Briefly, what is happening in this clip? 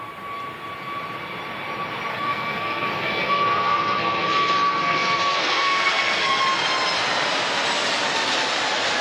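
Airbus A320neo-family jet airliner on its takeoff roll, engines at takeoff thrust.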